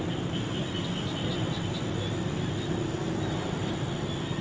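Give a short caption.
Steady outdoor background.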